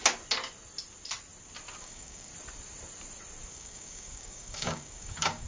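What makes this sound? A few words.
rifle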